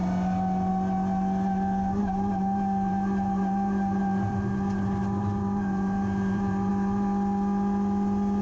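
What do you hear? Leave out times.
BMW Compact's 1.9-litre four-cylinder engine heard from inside the caged cabin, held at high revs and climbing slowly in a high gear.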